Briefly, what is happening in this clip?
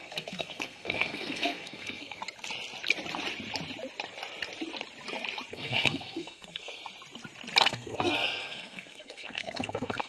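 Sea water splashing and sloshing irregularly as a person moves through it.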